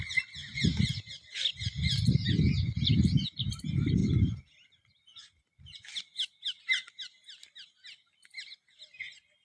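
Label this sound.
camel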